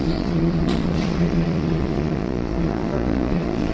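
Scania K230UB city bus's five-cylinder diesel idling while stopped at a traffic light, heard from inside the cabin as a steady low hum. A couple of faint clicks come about a second in.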